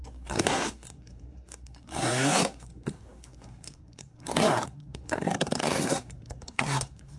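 Packing tape on a cardboard shipping box being slit with a utility knife and torn, in about five short tearing strokes a second or so apart.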